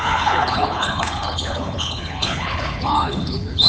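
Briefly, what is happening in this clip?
Basketball game in a gym: a ball dribbled on the hardwood floor, knocking steadily, with short high sneaker squeaks and players and spectators calling out.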